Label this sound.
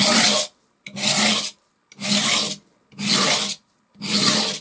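palette knife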